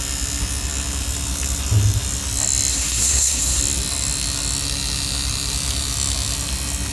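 Jack Hammer V3 rotary tattoo machine running steadily, its electric motor and spinning cam driving the spring-loaded needle in a constant buzz, set to about 6 to 6.5 volts. A soft bump about one and a half seconds in.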